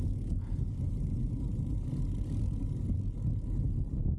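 Wind buffeting the microphone of a camera on a moving bicycle: a loud, steady low rumble, with a brief dip about four seconds in.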